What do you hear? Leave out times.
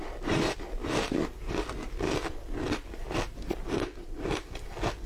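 Close-up crunching as a person bites and chews packed frozen shaved ice dusted with matcha and milk powder.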